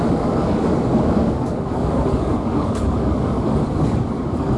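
Steady cabin noise of a Scania K360iB coach cruising on a motorway: a continuous low rumble of engine and tyres with road and wind noise, heard from inside the bus. A couple of faint clicks come through.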